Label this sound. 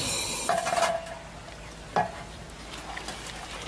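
slurry splashing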